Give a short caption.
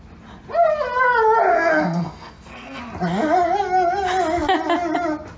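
A dog growling low in four short bursts.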